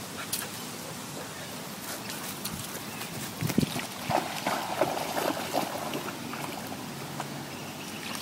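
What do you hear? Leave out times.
Dogs wading and swimming in a shallow creek: quiet, irregular splashing and sloshing of water.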